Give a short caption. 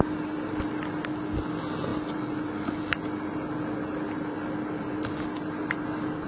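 A steady hum from the loaded testing machine, with scattered sharp cracking ticks from the carbon-textile-reinforced geopolymer panel bending under four-point load: the mortar matrix cracking as it deflects.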